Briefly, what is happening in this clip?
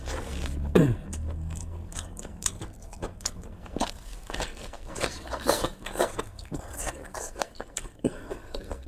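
Close-up sounds of a person eating rice and mutton by hand: chewing and biting, with many irregular clicks and smacks of the mouth.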